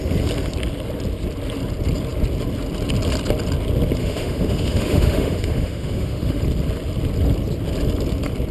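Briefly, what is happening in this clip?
Mountain bike riding down a dry dirt singletrack: a steady rumble of wind and tyre noise on the GoPro, with scattered clicks and rattles from the bike jolting over bumps.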